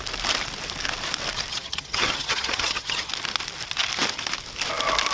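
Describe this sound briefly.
Newly lit campfire crackling: a dense run of small pops and snaps over a hiss.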